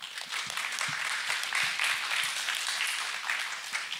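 Audience applauding: many separate hand claps that start at once and die away near the end.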